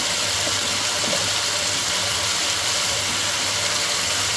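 Fish curry sizzling steadily in a frying pan, an even hiss with a low hum underneath.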